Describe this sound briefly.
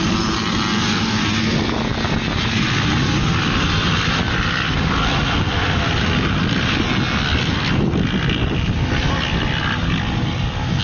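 A pack of off-road dirt-bike engines revving hard together at a mass race start, making a dense, unbroken engine noise.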